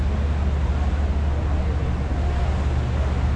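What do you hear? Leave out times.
A river sightseeing boat under way: its engine running with a steady low rumble, mixed with water rushing past the hull and wind blowing on the microphone.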